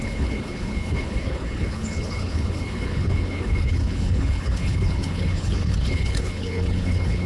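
Steady low outdoor rumble, uneven in strength, with a thin high steady tone running through it and a few faint high chirps.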